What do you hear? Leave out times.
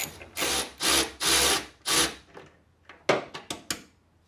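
Ratchet wrench clicking in rapid short strokes.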